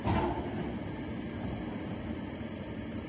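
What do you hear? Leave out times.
Diesel engine of a heavily loaded truck carrying a large steel pipe section, running hard under load as it climbs a steep dirt slope.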